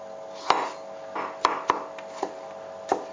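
Chef's knife chopping a fresh cucumber on a cutting board: about seven sharp knocks at an uneven pace.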